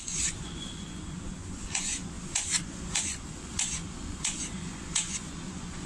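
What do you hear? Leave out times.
Kitchen knife slicing through a peeled kiwi.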